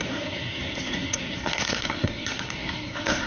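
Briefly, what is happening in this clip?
Food-prep handling sounds: crinkling and rustling as fish cakes are taken out of their container.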